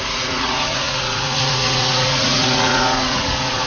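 Blade Fusion 180 RC helicopter's brushless electric motor and rotor blades running in stunt-one (idle-up) mode: a steady whine with a constant headspeed.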